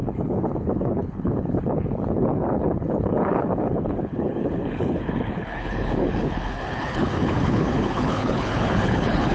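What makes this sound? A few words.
diesel train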